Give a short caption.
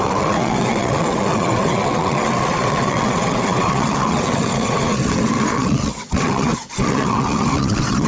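Handheld flamethrower torch running with a loud, steady rush of flame as it sears butter-coated steaks on a grill grate.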